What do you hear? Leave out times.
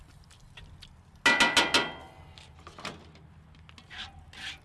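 A metal spatula scraping and clinking against cast-iron skillets while ground meat is stirred, with short ringing clanks.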